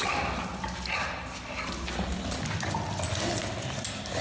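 An English bulldog playing excitedly, making short noisy sounds, the two strongest near the start and about a second later, with a single sharp click about four seconds in.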